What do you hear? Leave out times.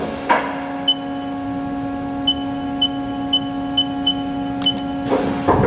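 Haas VF-2YT vertical machining centre running, its spindle and drives giving a steady whine of several held tones.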